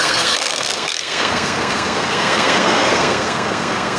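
Cordless drill/driver briefly spinning as it backs a screw out of an OSB panel, followed by two sharp clicks or knocks and then a few seconds of scraping handling noise.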